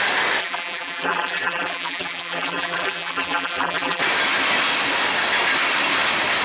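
Freight train cars rolling past close by: a steady, loud noise of steel wheels running on the rails.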